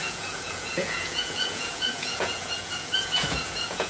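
Thick chicken gravy simmering in a pan, its bubbles popping in a run of short, high blips, with a few sharp clicks of a spatula against the pan as cream is stirred in.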